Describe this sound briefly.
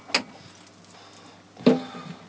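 Handling noise.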